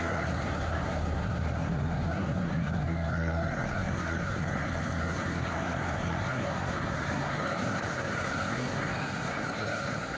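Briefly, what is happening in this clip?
John Deere 5310 tractor's three-cylinder diesel engine running steadily at low revs while the tractor is driven around.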